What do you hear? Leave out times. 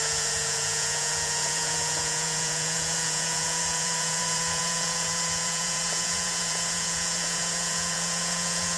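Steam-driven Tesla bladeless disc turbine running.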